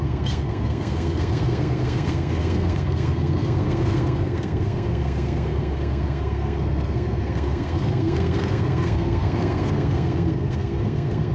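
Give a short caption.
Cummins ISL9 diesel engine of a NABI 40-SFW transit bus, heard from inside the bus, running with a steady deep drone.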